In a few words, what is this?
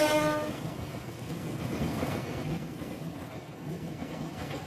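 train horn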